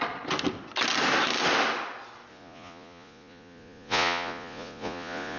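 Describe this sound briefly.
A DeWalt 20V cordless impact gun hammering nuts tight on the rear radius rod plate bolts.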